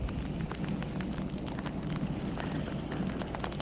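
Rain falling, with many small irregular taps of drops striking close to the microphone.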